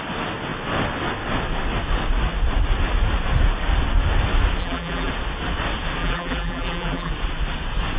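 Wind rushing over the microphone as a snowboard slides over snow, with a steady hiss of the board on the snow. The low buffeting is heaviest from about one and a half to five seconds in.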